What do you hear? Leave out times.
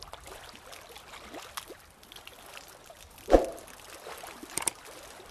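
Water trickling steadily in a goldfish aquarium.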